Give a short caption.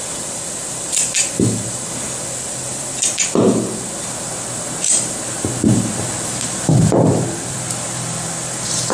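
Large tailoring scissors snipping through cotton blouse-lining fabric on a cutting table.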